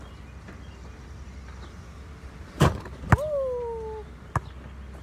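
A basketball strikes the hoop's backboard and rim with two hard knocks about half a second apart, followed by a short tone that falls slightly in pitch for about a second, then one more knock.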